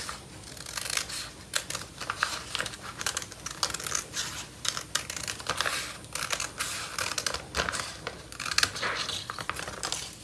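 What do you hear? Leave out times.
Paper being cut with scissors and handled.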